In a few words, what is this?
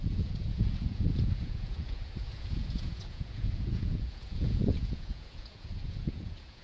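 wind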